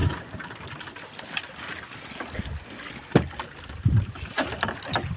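Small outrigger boat's engine stops just after the start. Then wind and water around the drifting boat, with a few sharp knocks and taps, the loudest about three seconds in.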